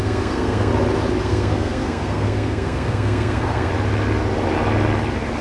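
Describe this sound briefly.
Large express cruiser running at speed past the shore, a steady low engine drone over the rush of its wake. It is loudest as the boat passes, with wind on the microphone.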